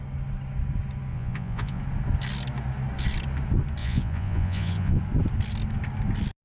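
Ratchet wrench tightening the circle rotation gear cover bolts on a motor grader: short ratcheting clicks repeat about every second, over a steady low engine-like hum. The sound breaks off for a moment near the end.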